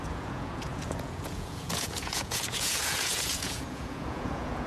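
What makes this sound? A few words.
rustle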